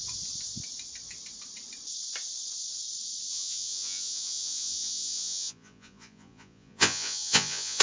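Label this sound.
knife chopping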